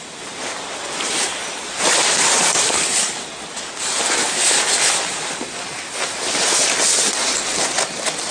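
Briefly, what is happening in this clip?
Gear being handled and packed away: irregular rustling, scraping and small clicks.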